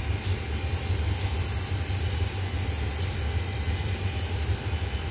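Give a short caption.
Steady low rumble of a diesel train engine idling, with a few faint sharp clicks.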